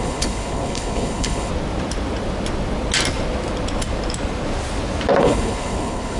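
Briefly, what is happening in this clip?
Scattered light metallic clicks and taps as valve-train parts and a valve spring compressor are handled on a Ford 1.8 16-valve DOHC cylinder head, over a steady background hum.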